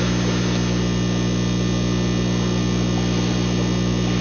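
Steady low electrical hum made of several even tones, unchanging throughout.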